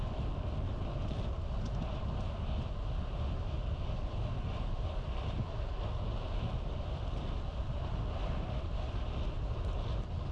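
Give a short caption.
Wind buffeting the microphone on a moving bicycle: a loud, steady low rumble.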